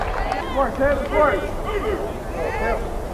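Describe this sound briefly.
Ballpark background of scattered, indistinct voices from the stands and field.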